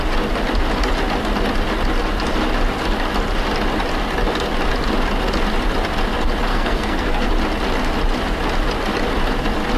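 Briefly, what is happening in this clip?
Steady rain pouring, an even rushing hiss with a low rumble beneath it.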